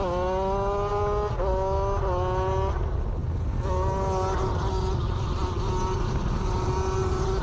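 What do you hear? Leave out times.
Shifter go-kart's two-stroke engine accelerating hard. Its pitch climbs and snaps back with each quick upshift.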